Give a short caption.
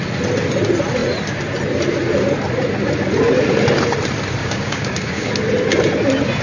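A flock of domestic pigeons, Sherazi (Lahore) pigeons among them, cooing continuously, with many calls overlapping.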